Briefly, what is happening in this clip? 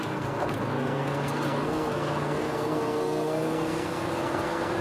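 Tuned Volvo 850 T5R's turbocharged inline five-cylinder engine heard from inside the cabin, pulling hard at speed over road and tyre noise.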